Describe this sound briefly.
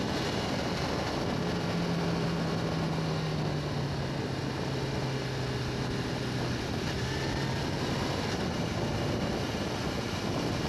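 Motorcycle riding on a rough, patched road: a steady rush of wind and tyre noise.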